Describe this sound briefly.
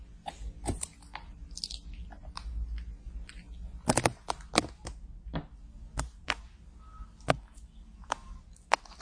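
Metal tweezers picking and scraping at dried, peeling film in the canal of a silicone ear microphone, heard right at the mic as irregular crackling clicks and taps.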